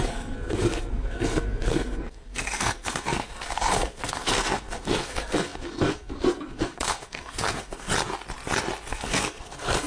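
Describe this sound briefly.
Frozen carbonate ice being bitten and chewed close to the microphone: a dense, continuous run of crisp crunching and crackling bites.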